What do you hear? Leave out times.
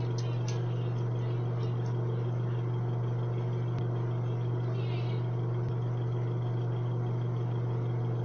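Steady low motor hum.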